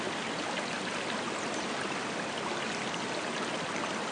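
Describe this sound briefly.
Fast-flowing river rushing over stones: a steady, even sound of running water.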